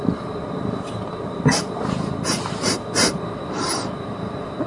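A handful of short, breathy nasal snorts and sniffs close to the microphone, coming in a quick run about two to three seconds in.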